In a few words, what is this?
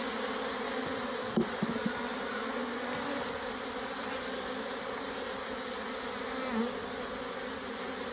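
honeybees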